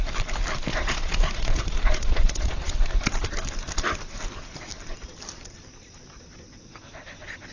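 A dog on the move outdoors: quick clicks and rattles with a heavy wind-like rumble on the microphone, easing off and going much quieter about five seconds in.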